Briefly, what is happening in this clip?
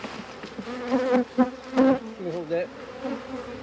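Honeybees buzzing in flight around the hive.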